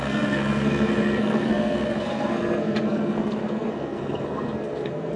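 Engine of a trackless tour train, a motor vehicle dressed as an old steam locomotive, running steadily as it tows its open carriages past.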